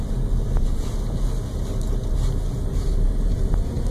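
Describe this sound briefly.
A car driving along, heard from inside it: a steady low rumble of road and engine noise, with some wind noise.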